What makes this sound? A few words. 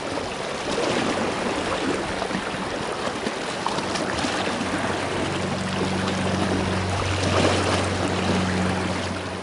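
sea waves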